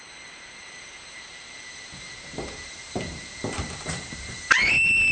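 A steady high whine over a faint hiss, then a few sharp knocks between about two and a half and four seconds in. Near the end comes the loudest sound, a shrill squeal that glides up and holds for most of the last second.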